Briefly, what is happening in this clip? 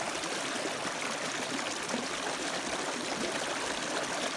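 Shallow, rocky stream rushing and splashing over and between mossy boulders in small cascades, a steady, even water noise.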